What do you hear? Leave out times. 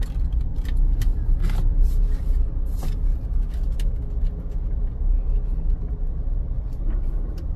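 Suzuki Jimny's engine and tyres heard from inside the cabin at low speed, a steady low rumble.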